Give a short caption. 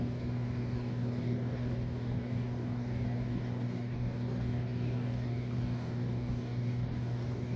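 Piston engine and propeller of a small high-wing plane in level flight, a loud, steady drone with an even low hum, heard from inside the cabin.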